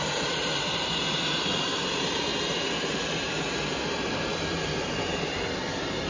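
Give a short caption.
Radio-controlled Mercedes-Benz Zetros 6x6 dump truck driving, a steady mechanical running noise with a faint whine.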